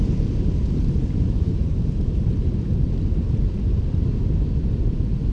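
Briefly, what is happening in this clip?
Wind buffeting the microphone in a steady low rumble, with surf washing against granite shore rocks beneath it.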